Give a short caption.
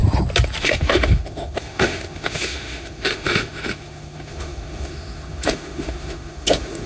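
Camping gear being handled during tent setup: scattered, irregular knocks and clicks with brief rustles.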